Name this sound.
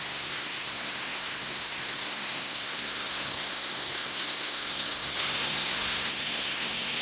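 waterfall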